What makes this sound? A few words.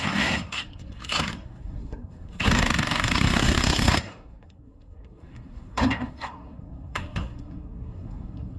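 impact wrench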